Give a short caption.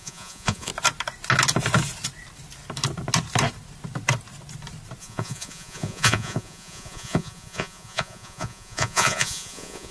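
Plastic car door trim panel being pressed onto the door and handled: a scattered string of clicks, taps and knocks.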